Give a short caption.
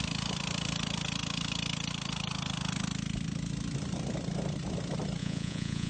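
Wooden river boat's engine running with a fast pulsing beat.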